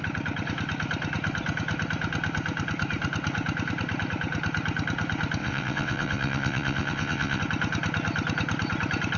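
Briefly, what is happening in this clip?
Two-wheel hand tractor's single-cylinder diesel engine running steadily under load while it tills a muddy rice paddy, with an even, rapid firing rhythm.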